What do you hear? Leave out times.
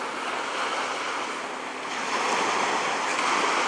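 Small waves washing onto a sandy beach.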